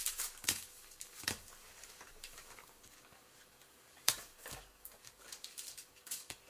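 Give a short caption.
Rigid plastic trading-card holders clicking and clacking against each other and the table as they are handled, stacked and set down. The taps come irregularly.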